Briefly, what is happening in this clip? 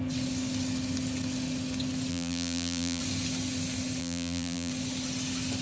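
Minced garlic sizzling in hot oil in a wok, stirred with chopsticks.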